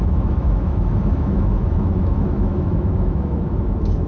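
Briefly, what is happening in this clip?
Steady low rumble of tyre and wind noise inside the cabin of a 2022 Cupra Born electric car travelling at speed and easing off just after a full-throttle acceleration run.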